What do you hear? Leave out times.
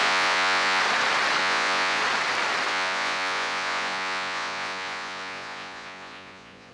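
Audience applause from a large crowd.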